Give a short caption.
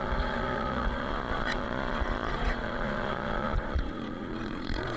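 Pit bike engine at race pace, close up, revving hard and falling back over and over, its pitch climbing and dropping as it works through the gears and eases for turns, over a steady rush of wind.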